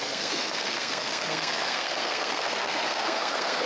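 Shallow ocean surf washing over the beach: a steady hiss of foaming water.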